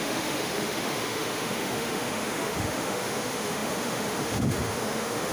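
Steady rushing of river water from a nearby waterfall, an even hiss with no breaks, and a brief low thump about four and a half seconds in.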